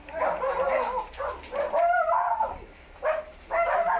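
Dogs whining and yipping in several short bouts, with brief pauses between them.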